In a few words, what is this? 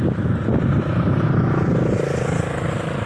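wind noise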